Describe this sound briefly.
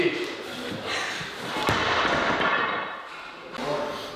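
Axle-bar deadlift reps at 260 kg.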